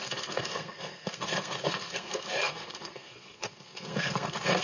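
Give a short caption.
Plastic bags and food packaging rustling and crinkling as food is unpacked and handled.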